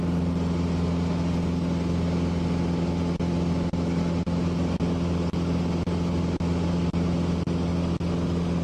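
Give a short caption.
A 1957 Cessna 182's Continental O-470 flat-six engine and propeller droning steadily in flight, heard from on board.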